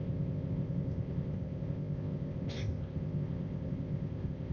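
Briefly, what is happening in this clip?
Airbus airliner's cabin noise in flight shortly after takeoff: a steady low rumble of the jet engines and rushing air.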